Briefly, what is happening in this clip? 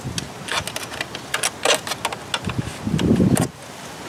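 A metal screwdriver working on the fittings of a plastic car air-filter box, making scattered clicks, ticks and scrapes.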